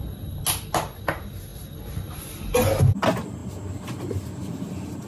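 Kitchen handling at the stove: three sharp clicks about a third of a second apart, then a short scraping rustle and two knocks of cookware.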